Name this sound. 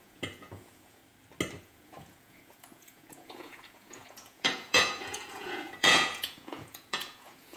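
cutlery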